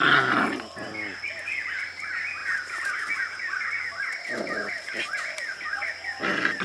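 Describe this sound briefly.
Insects chirring steadily, with a puppy's short whines and yelps breaking in several times.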